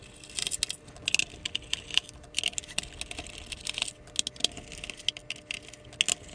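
Irregular small clicks and ticks of a screwdriver backing Phillips screws out of a plastic alarm-clock case, with the loose screws being handled and set down.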